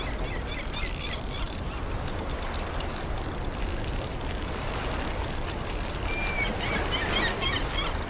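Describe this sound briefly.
Seaside ambience: a steady low rumble of wind and sea.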